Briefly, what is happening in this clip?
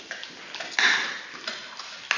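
Voices talking, with frequent short knocks, thunks and light clinks of knives and utensils on a cutting board while wild boar meat is being cut up.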